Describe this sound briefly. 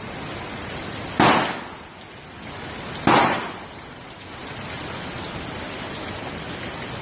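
Hurricane rain and wind.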